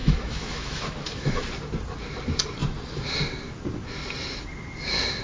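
A person breathing and sniffing close to the microphone, with a few soft knocks and clicks from handling. There are two longer hissy breaths, in the second half.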